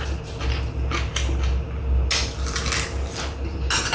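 Chopsticks tapping and picking at side dishes in small ceramic plates, with mouth-full chewing, in a string of short clicks and scrapes. About three and a half seconds in comes a denser rustling scrape as the chopsticks dig into the stir-fried anchovies.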